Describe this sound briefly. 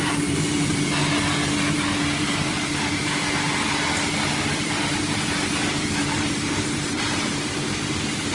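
Galvo CO2 laser engraving machine running as it marks an MDF panel: a loud, steady machine hum with one strong low tone, over a hiss of moving air.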